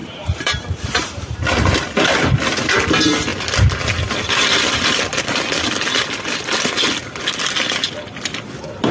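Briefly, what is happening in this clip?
Crinkly scraping and rustling of a plastic end cap being cut and worked.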